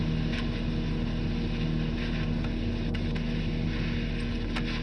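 Low, steady droning film score: sustained deep tones over a constant hum, with a few faint scrapes.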